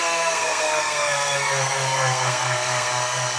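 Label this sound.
electric motor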